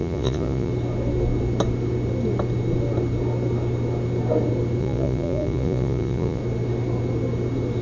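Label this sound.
room hum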